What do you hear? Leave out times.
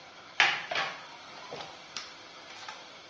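Metal spoon clinking and tapping against dishes while spices are spooned over the fish: a handful of short clicks.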